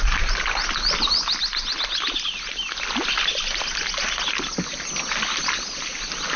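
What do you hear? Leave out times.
Open-air lake ambience: small birds chirping and twittering, with scattered small clicks and knocks in the boat.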